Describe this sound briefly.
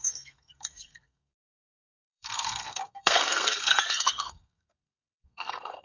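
Glass jars packed with water beads tumbling down concrete steps, clinking sharply on each step.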